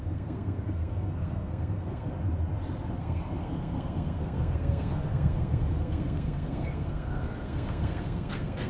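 Steady low rumble of a tram in motion, heard from inside the car, with a few sharp clicks near the end.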